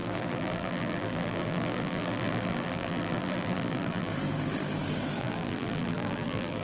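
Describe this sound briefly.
A pack of dirt-track racing karts' small engines buzzing together at race speed. Their overlapping pitches waver up and down as the karts lift and accelerate through the turns.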